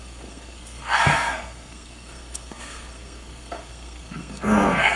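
A man's two loud, breathy exhales, one about a second in and one near the end, the second with a little voice in it: satisfied sighs after a swig of canned soda.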